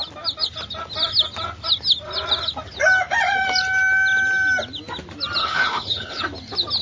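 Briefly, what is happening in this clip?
Baby chicks peeping steadily, many rapid high chirps overlapping. A few lower, longer calls from a grown chicken come in now and then.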